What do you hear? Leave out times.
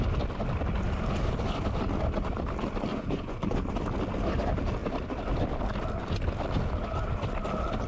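Mountain bike descending a rough trail at speed: wind rushing over the on-board microphone, tyres crunching over dirt and stones, and the bike rattling with many small knocks.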